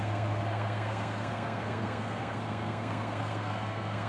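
Class 55 Deltic diesel locomotive with its Napier Deltic two-stroke engines running, a steady low drone that holds even throughout.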